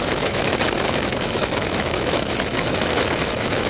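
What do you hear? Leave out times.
Motorcycle ridden at road speed, its engine under loud rushing wind noise.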